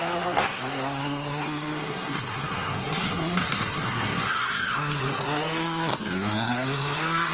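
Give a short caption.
Mitsubishi Lancer Evolution rally car's turbocharged four-cylinder engine revving hard in several passes, the revs climbing and dropping through gear changes, with tyre squeal and sharp pops.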